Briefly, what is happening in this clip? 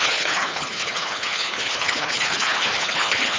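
Heavy hail falling with rain, a dense steady crackling hiss of hailstones striking the ground and surrounding surfaces.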